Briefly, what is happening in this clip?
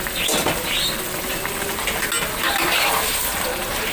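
A metal spatula stirs and scrapes eggplant and fried anchovies in an aluminium wok, with frequent clatters against the pan over a steady sizzle.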